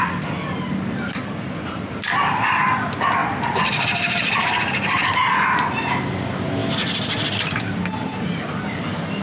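Pruning shears snip once about a second in and again a second later. Then a hand tool scrapes in quick, rasping strokes over the bare trunk of a ficus bonsai stock, in two bouts.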